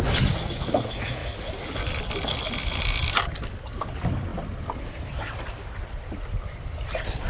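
Wind on the microphone and water noise aboard a small boat, as a topwater popper is cast: a sharp swish right at the start, then a hiss of line running off the reel for about three seconds, followed by scattered small clicks and knocks during the retrieve.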